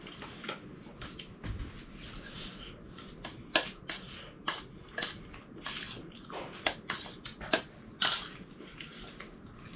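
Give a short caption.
Metal spoons clinking and scraping against stainless steel plates of rice and curry, in irregular sharp clicks, with chewing between them.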